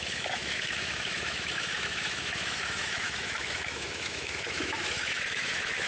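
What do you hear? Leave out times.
Water spraying through a Gold Fox trommel as gravel and stones wash through it, with many small rattling clicks of rock in the steady hiss of the spray.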